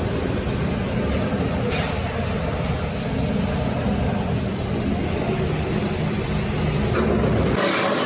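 Steady low machine noise from heavy workshop machinery running, with one brief loud knock about seven seconds in; the sound changes abruptly near the end.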